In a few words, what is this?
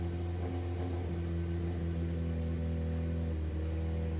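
motorcycle engine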